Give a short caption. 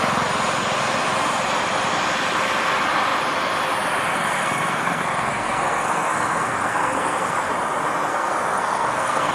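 The turbine engine and rotors of a large radio-controlled Bell JetRanger scale helicopter, running as it lifts off and hovers. It is a dense rushing rotor and engine sound with a thin, steady high turbine whine.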